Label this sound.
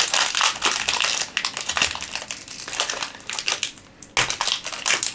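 card wrapper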